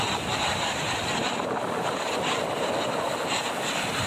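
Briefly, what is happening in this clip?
Rough sea surf: waves breaking on the beach in a steady, even roar.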